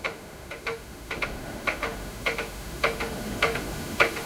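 Mechanical clock ticking steadily, a little under two ticks a second, each tick often a quick double click.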